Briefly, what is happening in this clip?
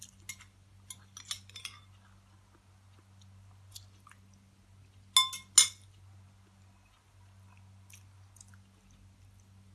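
Someone eating rice with a spoon: quiet chewing and small clicks.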